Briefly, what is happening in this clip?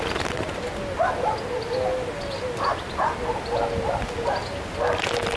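A female common redstart splashing as it bathes in a birdbath, with sharp bursts of splashing and wing flutters a number of times.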